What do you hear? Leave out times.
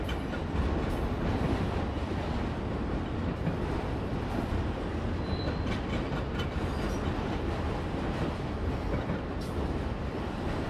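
Freight train of autorack and double-stack container cars rolling past: a steady rumble of steel wheels on rail, with a few brief high wheel squeals.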